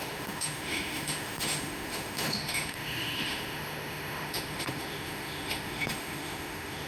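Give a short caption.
Scattered light metallic clicks and clinks from hands working at the engine side of a parked 1969 Royal Enfield Bullet 350, with the engine still off, as it is readied for a cold start.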